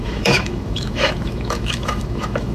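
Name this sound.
fork on plate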